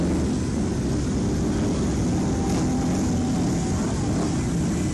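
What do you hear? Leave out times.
A procession of motorcycles riding slowly past one after another, among them sport bikes, V-twin cruisers and a three-wheeled trike, their engines running together in a loud, steady mass of engine noise.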